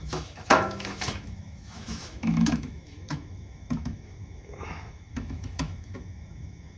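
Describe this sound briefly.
Scattered light clicks and knocks of plastic being handled: a cut-off water bottle is pushed into the filler of a hydraulic power pack's plastic oil reservoir as a funnel.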